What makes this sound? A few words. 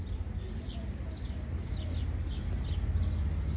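bird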